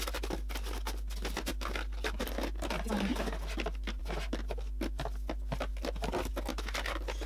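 Small plastic bottles and cardboard boxes of cosmetics being handled and lifted out of a drawer: a steady run of light clicks, taps and knocks.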